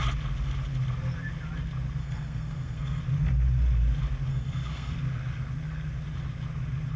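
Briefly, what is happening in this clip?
Off-road vehicle's engine running at low speed, swelling and easing with the throttle as it crawls along a muddy rutted track.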